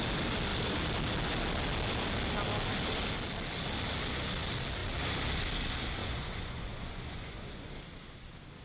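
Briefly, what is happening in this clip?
Falcon 9 first stage's nine Merlin 1D engines during liftoff and early ascent.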